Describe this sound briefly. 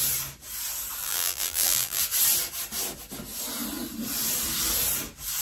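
Hands rubbing blue painter's tape down along the back of a stretched canvas frame.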